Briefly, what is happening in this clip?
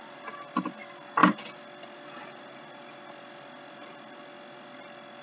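Steady electrical hum in the recording's background.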